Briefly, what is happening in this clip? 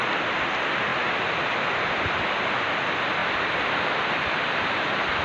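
Lidder River rapids rushing over rocks: a steady, unbroken noise of fast white water.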